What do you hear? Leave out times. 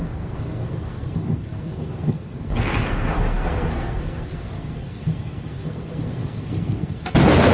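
Thunderstorm.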